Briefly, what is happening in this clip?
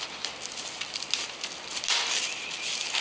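Small wooden segments of walnut and laminated skateboard plywood clicking and knocking as they are set into a ring and clamped with rubber bands. About a dozen scattered sharp clicks.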